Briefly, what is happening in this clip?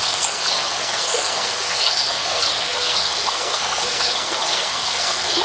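Shallow stream running over a pebble bed: a steady rush of water dense with small, bright splashes.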